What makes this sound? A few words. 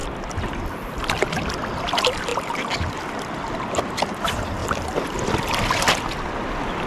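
water waves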